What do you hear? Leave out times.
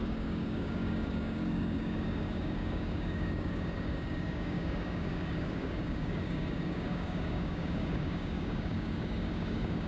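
CFMOTO 450L ATV's single-cylinder engine running steadily while the quad cruises along, a loud even drone with no revving or gear changes.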